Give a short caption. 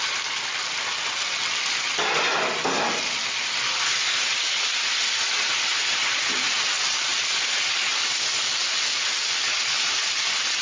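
Stir-fry sizzling in a hot nonstick pan as chicken and vegetables are scraped in onto the noodles and stirred with a silicone spatula.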